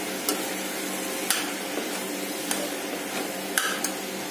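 A spoon stirring thick carrot and coconut halva in a pressure cooker pot. Scattered clicks of the spoon against the pot, about one a second, sound over a steady low hiss.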